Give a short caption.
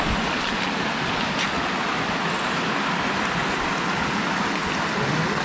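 Stream water rushing steadily over rocks, with scattered small splashes.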